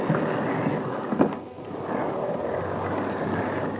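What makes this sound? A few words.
washing machine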